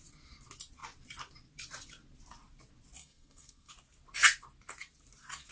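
A person biting and chewing meat from egusi soup with open, wet mouth smacks and small clicks, and one sharper, louder crunch a little past halfway.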